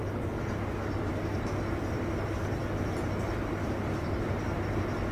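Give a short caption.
Steady, loud background noise with a constant low hum, unchanging throughout and with no speech.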